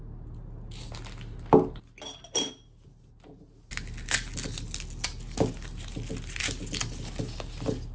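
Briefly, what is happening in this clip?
Dry, papery garlic skins crackling and tearing as garlic bulbs are peeled by hand, in a dense run of small crackles, preceded by a couple of sharp knocks. A low steady hum underlies it.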